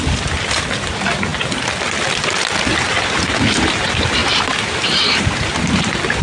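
Steady rain falling, with many sharp drips and taps scattered through it and a few low thumps near the end.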